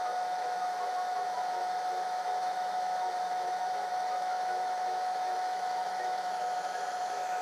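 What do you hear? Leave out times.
Handheld hair dryer running steadily: a constant rush of air with a steady motor whine.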